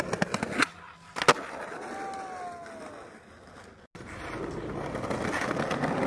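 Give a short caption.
Skateboard wheels rolling on concrete and asphalt, with sharp board pops and landing slams.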